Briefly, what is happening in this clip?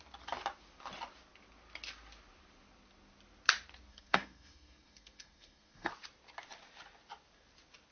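Thin cardboard being folded and handled by hand: scattered small clicks and crinkles, with a few brief louder rustles.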